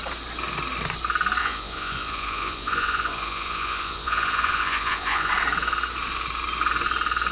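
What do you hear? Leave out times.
Rainforest night chorus: a steady, high insect drone under many frogs calling in short, repeated notes that overlap irregularly, with a few sharp clicks scattered through.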